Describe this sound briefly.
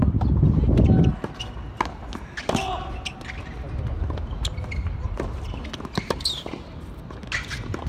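Tennis ball struck by rackets and bouncing on the court during play, a series of sharp pops scattered throughout.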